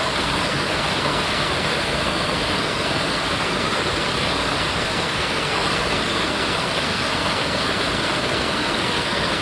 essen, kettwiger street, fountain - essen, dom, fountain
Am Essener Dom. Der Klang des Brunnens zum zweiten Mal aufgenommen an einem warmen Frühsommertag.
An second recording of the fountain near the dom.
Projekt - Stadtklang//: Hörorte - topographic field recordings and social ambiences
Essen, Germany, 11 April 2014, 14:30